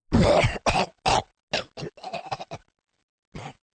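A man's voice coughing and hacking: one heavy cough, then a run of shorter coughs that come quicker and fainter, ending with a small one near the end.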